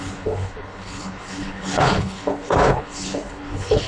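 Whiteboard eraser wiping across a whiteboard in a series of short rubbing strokes, the two loudest about two seconds in and again a moment later.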